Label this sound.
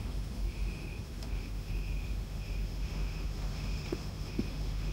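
cricket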